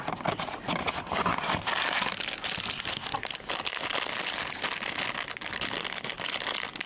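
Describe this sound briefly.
Black foil blind bag crinkling and crackling as it is pulled out of a cardboard blind box and worked open by hand.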